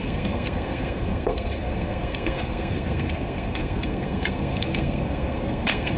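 Axe chopping knots and twigs off a wooden pole stood upright on a stump: a few sharp knocks, one about a second in and the loudest near the end, with fainter ticks between.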